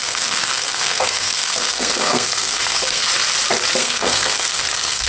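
Sliced capsicum and garlic sizzling in hot oil in a nonstick pan as they are stirred: a steady frying hiss.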